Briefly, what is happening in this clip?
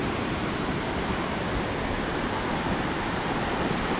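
Steady rush of a muddy river in flood, running high and fast.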